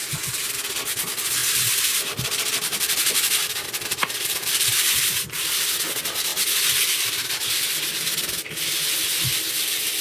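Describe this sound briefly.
Stiff-bristled scrubbing brush scrubbing wet floor tiles with Ajax scouring powder.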